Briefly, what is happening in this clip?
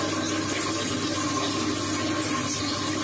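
Water trickling steadily from a thin plastic tube into a cut plastic bottle in a small homemade fountain, with a steady low hum underneath.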